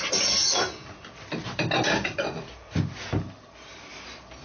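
Plates and cutlery clattering as crockery is handed round to serve the stew: a loud rattle near the start, another about two seconds in, then two duller knocks.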